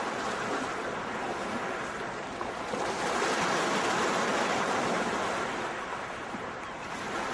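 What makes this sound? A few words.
ocean waves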